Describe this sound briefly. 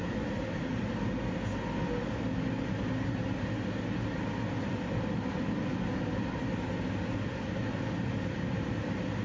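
A moving Amtrak passenger train, heard from inside its dome car: a steady rumble of wheels on rail and running noise.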